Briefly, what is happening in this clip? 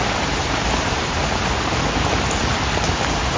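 Steady rain: an even, dense hiss with faint scattered ticks of drops.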